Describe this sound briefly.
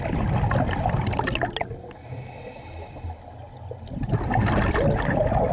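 Underwater scuba breathing.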